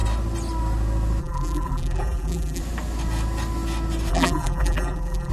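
JCB 3DX backhoe loader working its boom: the diesel engine runs steadily under hydraulic load with a thin steady whine, and a few sharp clicks and knocks come about two seconds in and again near the end.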